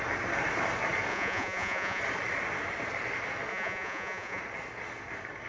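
Audience applauding: dense clapping that begins abruptly and slowly tapers off.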